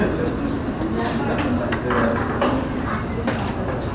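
Background murmur of voices in a restaurant, with a few light clinks of metal serving spoons against stainless steel buffet pans.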